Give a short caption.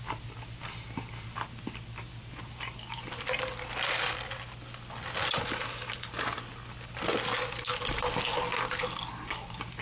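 Close-miked mukbang chewing and biting of crispy fried food.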